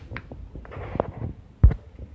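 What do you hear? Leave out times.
Plastic candy-bar wrapper of a Mounds bar crinkling in bursts as it is handled and turned over.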